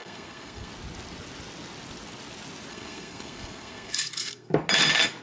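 Sap at a steady rolling boil in a steel evaporator pan, an even bubbling hiss. About four seconds in this gives way to a few loud scrapes and clinks of a metal lid being unscrewed from a glass mason jar.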